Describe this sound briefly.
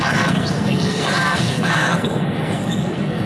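Domestic waterfowl on a pond calling.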